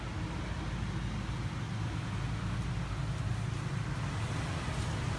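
Steady low rumble of an idling car engine.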